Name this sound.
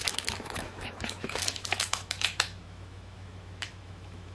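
packaging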